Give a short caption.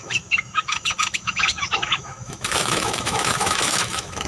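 Bulbuls calling in quick runs of short, sharp chattering notes.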